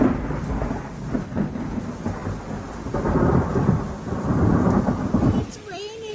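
Thunderstorm: heavy rain with rumbling thunder, loud and surging for about six seconds, then the rain carrying on more quietly.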